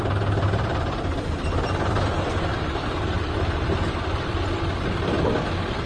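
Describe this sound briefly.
John Deere 5050E tractor's three-cylinder diesel engine running steadily while pulling a loaded trailer slowly along a dirt track.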